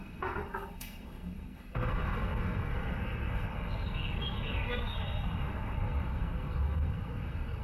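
A couple of light knocks, like a utensil or plate set down on a kitchen counter, then an abrupt switch to faint steady outdoor background noise with a few brief bird chirps partway through.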